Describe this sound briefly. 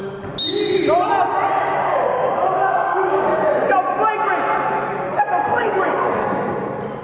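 Basketball bouncing on a gym floor during play, in repeated sharp thuds, with players' voices and calls echoing in the hall.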